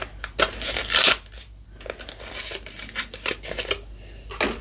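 Cardboard and plastic blister packaging being torn open, with a loud rip about a second in. Light rustling and small ticks follow as the markers are handled out of the packet, and there is another short rustle near the end.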